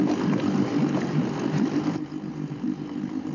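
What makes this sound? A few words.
outboard motor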